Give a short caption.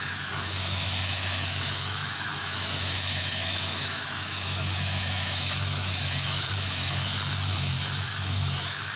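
Electric hand polisher running with a diamond pad on wet stone.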